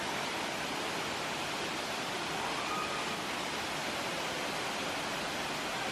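Dunn's River Falls cascading over wide terraced rock: a loud, steady, even rush of falling water.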